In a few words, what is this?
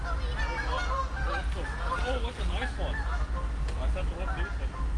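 goose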